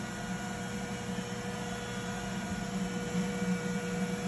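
Steady machine hum of boiler-room equipment, with a constant mid-pitched tone over a low drone and no change in level.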